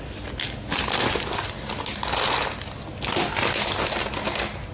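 Small plastic bags of cut glass beads crinkling faintly as they are handled, with a few light clicks.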